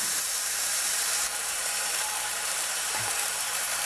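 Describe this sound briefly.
A whole turkey sizzling in a very hot, preheated cast iron Dutch oven, a steady frying hiss.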